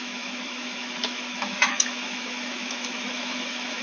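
A steady low electrical hum and hiss of background noise, with a few light clicks scattered through it, typical of mouse clicks while a computer is operated.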